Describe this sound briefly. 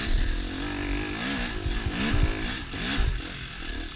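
New KTM EXC enduro motorcycle's engine, being run in, ridden along a trail with the revs rising and falling with the throttle.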